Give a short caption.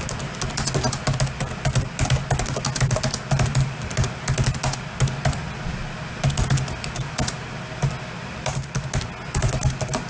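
Typing on a computer keyboard.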